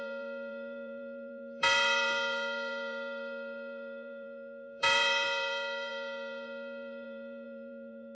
Centre, Ottignies-Louvain-la-Neuve, Belgique - LLN chime
Inside the tower, the chime of LLN ringing La Petite Gayolle, and marking time : 10 hours.